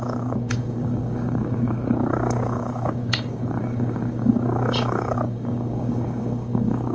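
Flame point Siamese cat purring softly, rising and falling in slow swells with its breaths, with a few faint clicks.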